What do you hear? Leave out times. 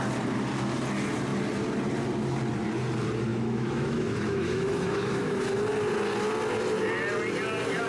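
Several dirt-track stock car engines running together as the cars circle the oval, their pitch rising and falling as they speed up and back off.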